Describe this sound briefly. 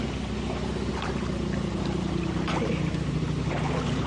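Feet wading through shallow water in a ditch, with small splashes and sloshing over a steady low rumble.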